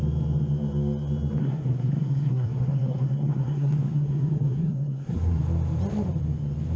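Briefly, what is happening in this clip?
Multirotor drone's motors and propellers buzzing steadily, heard from the drone's own onboard camera, as it lifts off the grass, climbs high and comes back down low. The pitch shifts with the throttle.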